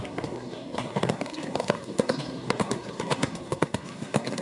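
A horse cantering: a run of hoofbeats, growing denser and louder from about half a second in.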